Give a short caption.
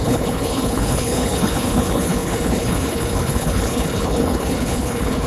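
Electric bench polishing machine running with a steady hum, while the machi (the step where blade meets tang) of a deba kitchen knife is held against its spinning wheel and polished.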